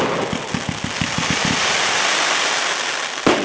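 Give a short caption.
Fireworks display.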